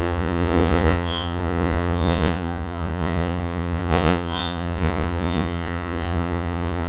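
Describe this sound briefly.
Sotetsu electric commuter train heard from inside the passenger car: a steady rumble of wheels on rail.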